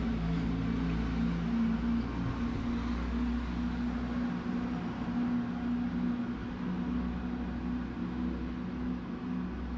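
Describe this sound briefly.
Road traffic on a city street: cars and vans driving past close by with a continuous low engine rumble.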